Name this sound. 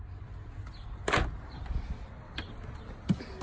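car door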